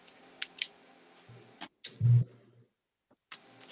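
Computer mouse clicks, a handful in the first two seconds and one more near the end, with a short low thump just after two seconds in, over a faint steady hum.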